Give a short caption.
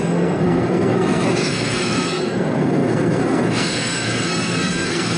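Toronto Rocket subway train running, heard from inside the car. Steady rolling noise and a low motor hum carry throughout.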